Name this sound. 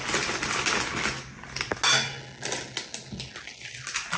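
fork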